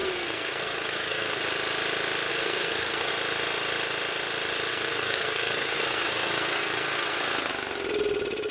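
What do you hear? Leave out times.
A 13 hp Briggs & Stratton engine on a Craftsman II riding mower is being electric-started.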